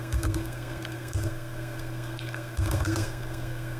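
Computer keyboard being typed on: a few separate keystrokes, then a quick cluster of keystrokes about two and a half seconds in, while short terminal commands are entered. A faint steady hum runs underneath.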